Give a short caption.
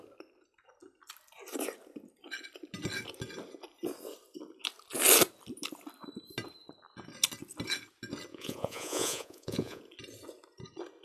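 Close-up eating sounds: people chewing pork and rice with their mouths open, mixed with fingers scraping food across plates and light clinks of dishes. There is a scatter of short, irregular noises, with a few louder sharp clacks at intervals.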